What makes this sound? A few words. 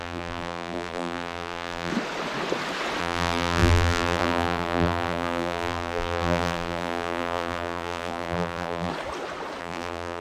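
river rapids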